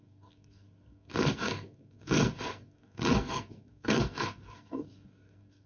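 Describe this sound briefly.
Kitchen knife chopping a leek on a wooden cutting board.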